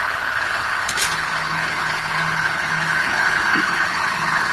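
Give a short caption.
Bachmann HO scale ALCO S-4 model locomotive running under DCC, its sound decoder playing a diesel switcher engine along with the hum of the drive and wheels on the track, growing louder as it approaches.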